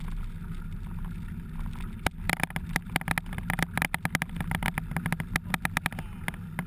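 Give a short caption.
Mountain bike ridden over rough ground, heard from the handlebar-mounted camera: a steady low rumble of tyres and wind.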